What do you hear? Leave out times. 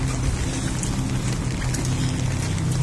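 Steady rain falling, with many individual drops ticking close by over a low steady hum.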